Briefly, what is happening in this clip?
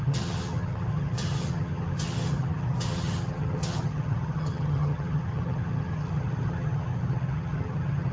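Spray booth ventilation running with a steady low hum.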